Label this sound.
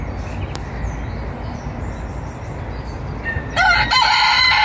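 rooster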